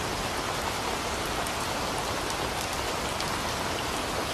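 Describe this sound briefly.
Steady rain, an even hiss with occasional sharp drop ticks.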